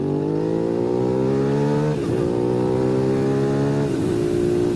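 A 2005 Suzuki SV650's 645 cc V-twin engine pulls hard under acceleration, its pitch rising. It changes up a gear twice, about two and four seconds in; each shift is a brief break followed by a lower pitch. It then holds steady.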